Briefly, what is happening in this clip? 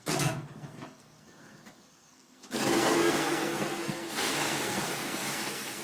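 Water thrown onto the hot stones of a sauna stove, hissing into steam.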